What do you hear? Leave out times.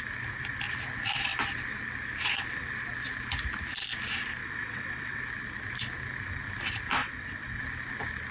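Scattered small clicks and light scrapes of metal parts as the mainspring and hammer parts are fitted into a Springfield Armory Prodigy pistol frame by hand.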